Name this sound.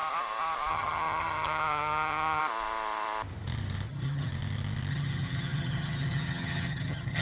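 ATV engine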